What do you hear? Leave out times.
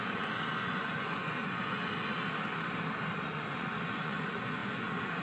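Gas brazing torch burning with a steady hiss while a refrigerator condenser pipe joint is brazed.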